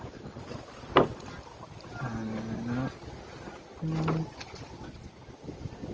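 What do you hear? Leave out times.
Men's voices giving two short, drawn-out calls while hauling the ropes of a Chinese fishing net.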